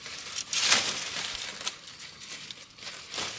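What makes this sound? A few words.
rustling leaves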